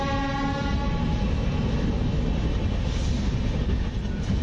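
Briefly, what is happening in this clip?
Passenger train running at speed, heard from an open coach door: steady rumble of wheels on rail with rushing air.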